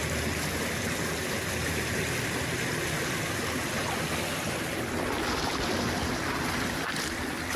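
A shallow creek running steadily, with a single sharp snap about six and a half seconds in.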